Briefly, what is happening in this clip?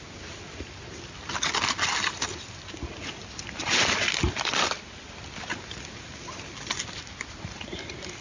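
Dry leaf litter and thin sticks rustling and crunching under hands as a stick trap is set into the forest floor, in two bursts.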